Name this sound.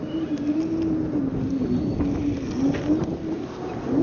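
engine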